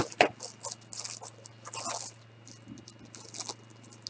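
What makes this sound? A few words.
plastic bag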